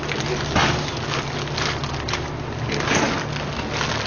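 Kitchen utensils knocking and clattering in a ramen kitchen: one sharp knock about a second in, then lighter clatters, over a steady low hum.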